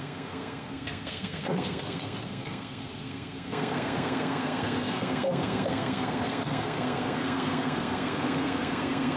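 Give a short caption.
Desktop semi-automatic lithium-ion pouch cell stacking machine running: a steady mechanical hum with hisses of air and sharp clicks from its pneumatic actuators.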